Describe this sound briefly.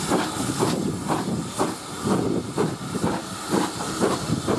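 A steam locomotive passes hauling a train, its exhaust beating in an even rhythm over a steady hiss of steam.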